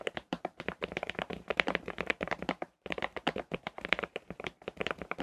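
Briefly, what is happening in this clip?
Fast, continuous typing on a Lofree Edge ultra-low-profile mechanical keyboard with linear Kailh POM 2.0 switches and PBT keycaps: a dense run of key clacks with a few short pauses.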